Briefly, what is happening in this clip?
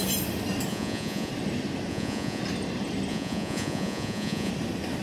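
Mixed freight train's cars rolling past, a steady rumble and clatter of steel wheels on rail.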